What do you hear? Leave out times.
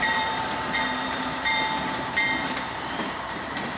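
A Canadian Pacific diesel-led passenger-style train passes close by.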